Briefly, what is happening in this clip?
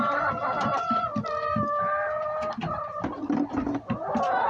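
Chickens clucking and calling in the coop.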